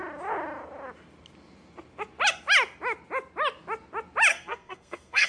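A very young puppy gives one drawn-out cry that falls in pitch, then a rapid run of short, high-pitched yelps, about three a second.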